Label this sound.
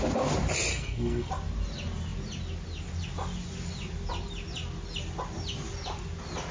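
monkey, birds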